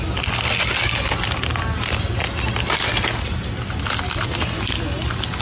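Plastic snack and chocolate-bar wrappers crinkling and rustling as packets are handled, dropped into a plastic shopping basket and pulled off a shelf, with several sharp clicks among them. A steady low hum runs underneath.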